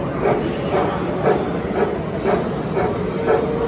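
Sound-fitted model steam locomotive chuffing in an even rhythm of about two beats a second as it runs slowly. A steady tone comes in near the end.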